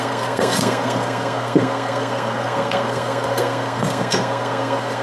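Chef's knife slicing through yellow squash and knocking on a wooden cutting board: a handful of light, irregular taps over a steady low hum.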